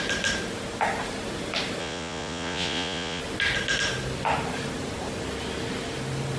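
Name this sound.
measuring spoon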